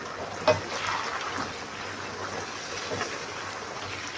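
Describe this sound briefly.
Sauce simmering and bubbling in a wok of gizzards and potatoes.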